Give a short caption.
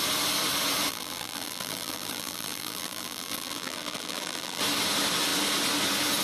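Band sawmill running steadily while its blade rips a teak log lengthwise, a continuous sawing noise over a steady machine hum.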